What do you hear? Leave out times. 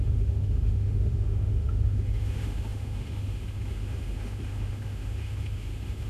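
Small indoor waterfall trickling and splashing over rocks onto a pebble bed, over a steady low rumble.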